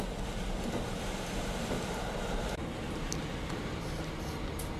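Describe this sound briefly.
KiHa 40 diesel railcar running along the line, heard from inside the car: a steady diesel drone and hum with the wheels thumping over rail joints in an uneven rhythm.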